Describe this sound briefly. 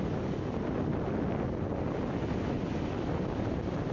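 Wind blowing on the microphone as a steady low noise, over small waves breaking and washing up on a sandy shore.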